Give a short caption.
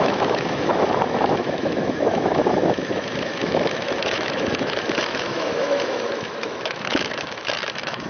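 Wind rushing and buffeting over the microphone of a moving e-bike, with a faint steady whine underneath.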